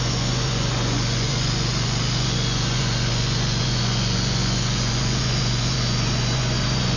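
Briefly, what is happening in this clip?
Wood-Mizer LT15 portable band sawmill running steadily while its band blade saws a 6/4 board from a maple log.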